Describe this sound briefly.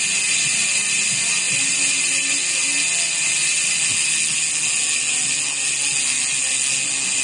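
ARC MT009 rear hub's ratchet freehub clicking as the spun rear wheel coasts: a steady, fast, fine-toothed high buzz that slowly slows as the wheel loses speed. The hub is still as loud after seven months of use.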